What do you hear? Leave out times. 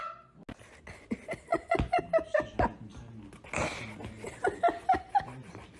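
A person laughing in several bursts, each a quick run of short pulses.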